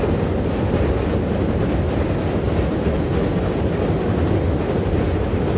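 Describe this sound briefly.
Double-stacked container freight train crossing a high steel trestle bridge overhead, a loud steady rumble of the wagons running over the steel spans.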